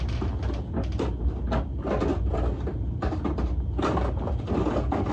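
Small cardboard soap boxes being rummaged through and moved about: irregular light knocks, taps and rustles.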